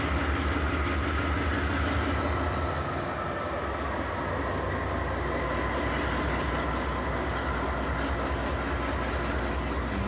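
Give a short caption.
Freight train moving on the rails.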